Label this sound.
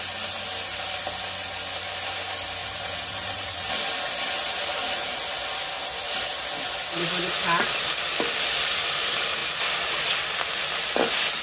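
frying food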